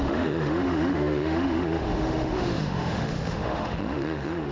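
Racing ATV's engine revving up and down repeatedly under hard riding on a motocross track, with a steadier stretch in the middle before the revs swing again near the end.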